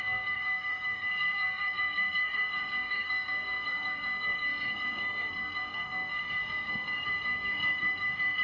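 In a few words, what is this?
level crossing bell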